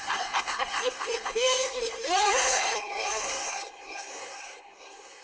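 A high-pitched cackling laugh: a quick run of short 'ha's that slows and fades away.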